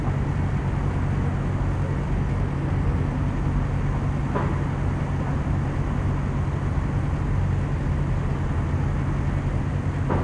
Edvard Rusjan square, Nova Gorica, Slovenia - White noise
The sound of an air conditioning mixed with the sounds from the street.